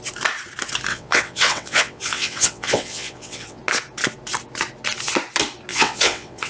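A tarot deck being shuffled by hand, cards dropped from one hand into the other, giving an irregular run of soft card snaps and slides, a few each second.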